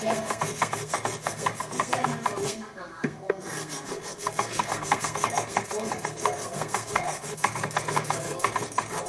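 A small metal cauldron's outer surface being scraped by hand with a small hand-held piece, in quick rasping back-and-forth strokes, roughening the metal for a repair. The strokes stop briefly about three seconds in, then go on.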